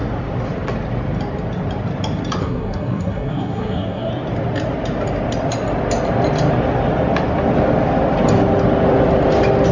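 Scattered light metallic clicks and clinks as push rods and loose valve-train parts are handled and drawn out of an old Royal Enfield Bullet engine's cylinder head. Underneath is a steady background hum that grows louder in the second half.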